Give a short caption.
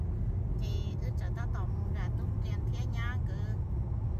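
Steady low road and engine rumble inside the cabin of a car moving at highway speed.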